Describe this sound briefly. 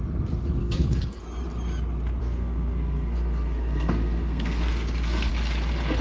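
Hyundai 245LR long-reach excavator's diesel engine running steadily while it digs.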